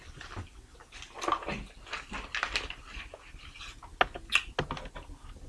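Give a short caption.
Scattered light clicks, taps and brief rustles from food containers and a small plastic toy being handled on a table.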